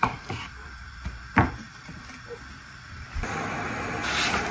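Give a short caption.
Kitchen sounds.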